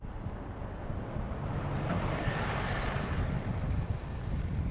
Sound effects > Vehicles
A bus passes by
bus-stop, bus, Passing